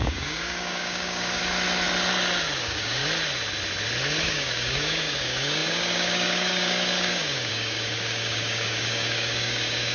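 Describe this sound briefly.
Vacuum-driven Lego single-piston engine with a belt-driven 3D-printed twin-screw roots-style supercharger running over a steady hiss of rushing air.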